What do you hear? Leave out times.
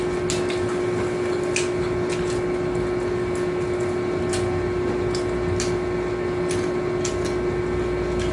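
A steady machine hum holding one strong tone, under scattered sharp crunches as hard taco shells are bitten and chewed.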